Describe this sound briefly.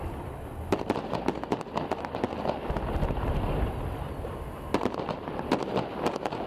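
Fireworks display: a low rumble.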